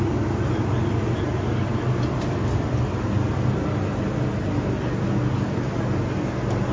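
Steady low mechanical drone with a few light clicks, and a sharper metallic clink near the end as a metal tray is slid out of a steamer cabinet.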